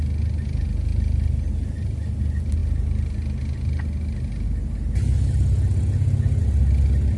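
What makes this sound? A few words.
car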